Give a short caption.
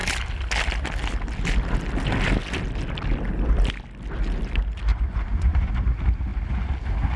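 Breaking whitewater rushing and splashing around a bodyboard as it is ridden through the foam, close on a GoPro's microphone. Frequent sharp slaps of water on the camera over a heavy low rumble of water and wind on the microphone.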